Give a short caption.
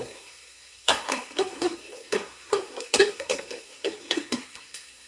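Aluminium pressure cooker lid being set on the pot and turned into place.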